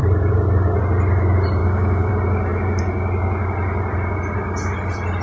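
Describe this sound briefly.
Diesel engine of a GWR High Speed Train's rear Class 43 power car running as the train pulls away. It makes a steady low drone with a thin high whine over it, fading slowly as the train recedes.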